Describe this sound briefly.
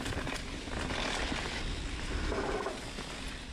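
Wind rushing over the microphone of a mountain bike rider's camera as the bike rolls along a dirt trail.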